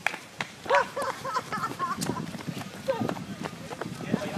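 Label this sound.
footsteps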